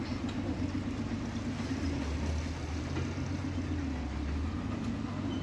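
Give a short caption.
Heavy diesel truck engine running steadily as the truck drives through flooded mud.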